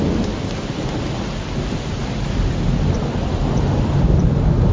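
Steady rain with a low rumble of thunder, the rumble swelling slightly near the end.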